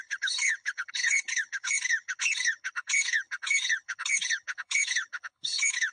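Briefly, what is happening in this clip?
Grey francolin calling.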